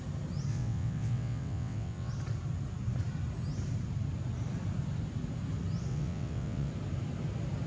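Outdoor forest ambience: a bird repeats a short, high, rising call every second or two over a steady low rumble.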